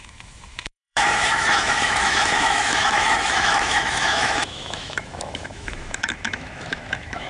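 A hand ice auger grinding through lake ice, a steady scraping that stops a little past halfway. After it come quieter handling sounds with a few sharp clicks.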